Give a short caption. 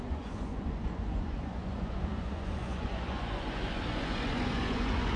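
Street traffic with a steady low engine rumble.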